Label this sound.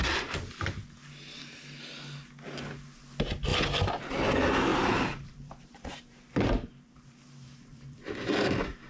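chainsaw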